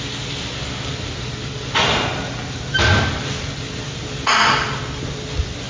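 Dishes and cookware knocked about on a kitchen counter as plating begins: three clattering knocks, about two, three and four and a half seconds in, the last the loudest with a short ring.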